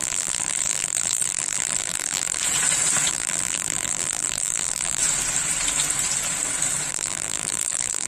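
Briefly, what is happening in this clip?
Banana-flower and green gram pakodas deep-frying in hot oil in a kadai: a steady sizzling hiss that slowly fades.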